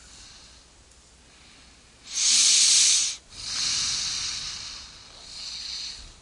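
A person breathing close to the microphone: a loud breath about two and a half seconds in, then a longer one that fades and a shorter, softer one.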